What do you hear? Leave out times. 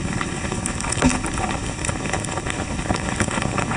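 Flames burning on crashed toy cars: a steady hiss with many small crackling pops.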